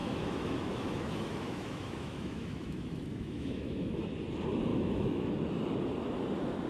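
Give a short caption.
Surf breaking and washing up the sand, with wind rumbling on the microphone.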